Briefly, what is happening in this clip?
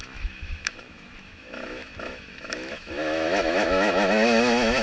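KTM 125 SX two-stroke single-cylinder motocross engine, heard from an onboard camera.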